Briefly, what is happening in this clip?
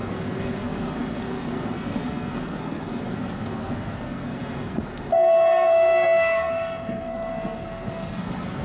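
Jenbacher-built diesel railcar pulling away, its engine running throughout.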